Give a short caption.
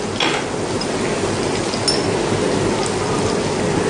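Onion-tomato masala sizzling gently in a kadhai over a low gas flame.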